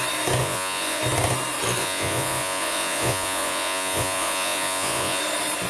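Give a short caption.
Electric hand mixer running, its wire beaters whisking cake batter in a glass bowl.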